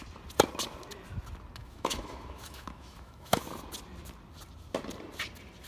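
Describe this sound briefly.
Tennis rally on a hard court.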